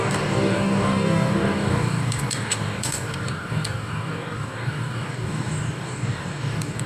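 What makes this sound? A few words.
vape mod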